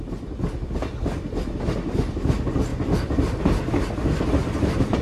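Train rolling along the rails with a steady clickety-clack of wheels over rail joints, about four clicks a second, fading in at the start.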